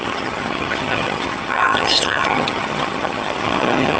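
Hedgehog snorting: several short, breathy huffs, the loudest about two seconds in and another near the end. The keeper takes the snorting for a healthy sign.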